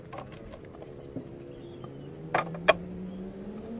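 Two sharp knocks close together a little past the middle, with a few fainter clicks earlier, over a low, steady motor-like hum.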